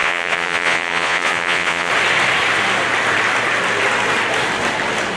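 Audience applauding, steady and dense, tapering slightly near the end.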